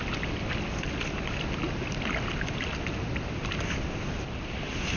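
Shallow stream water flowing and splashing close by, with many small irregular splashes and spatters.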